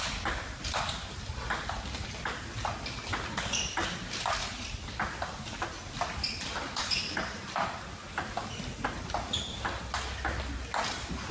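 Table tennis ball struck back and forth in a long rally: sharp clicks of the celluloid ball off the rubber bats and the table, about two a second, with a few louder hits near the end.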